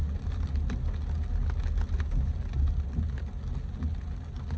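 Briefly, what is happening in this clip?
Car driving on a wet city street.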